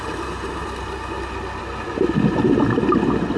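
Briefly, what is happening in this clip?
Scuba diver breathing underwater through a regulator: a hiss on each inhale.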